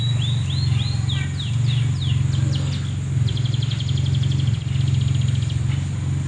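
A small bird singing: a run of short arched chirps, then quick down-slurred notes, then a fast trill about three and a half seconds in. Under it runs a steady low hum, the loudest sound throughout.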